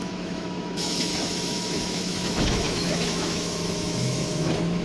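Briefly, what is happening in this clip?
BTZ-5201 trolleybus heard from inside.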